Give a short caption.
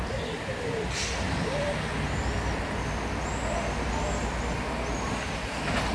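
Steady low rumble of distant traffic, with small birds chirping.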